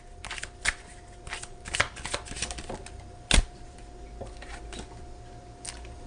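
Tarot cards being shuffled and handled, a run of short, soft clicks and flicks from the deck, with one sharper snap a little under three and a half seconds in as a card is pulled and laid down.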